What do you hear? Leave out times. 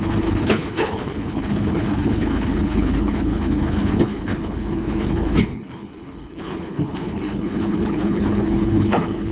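Diesel engines of a Komatsu excavator and an Isuzu self-loader truck running steadily as the excavator is loaded onto the truck bed, with a few sharp clanks.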